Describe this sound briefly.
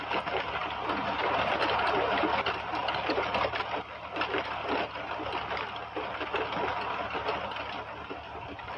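Heavy rain falling, heard as a dense patter of many small drop ticks.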